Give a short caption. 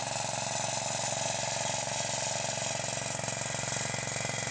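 Cub Cadet garden tractor converted to a tracked bulldozer, its engine running steadily with a rapid chattering beat as it pushes snow with its front blade.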